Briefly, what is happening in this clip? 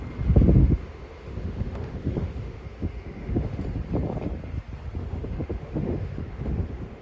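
Wind buffeting the microphone in gusts.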